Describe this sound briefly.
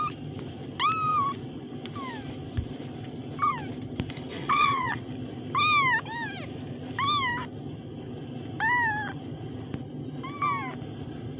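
A litter of young kittens mewing over and over.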